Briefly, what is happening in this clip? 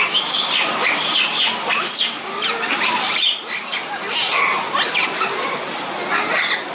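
Long-tailed macaques squealing.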